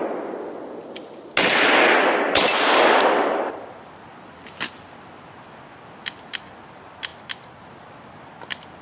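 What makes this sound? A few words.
pistol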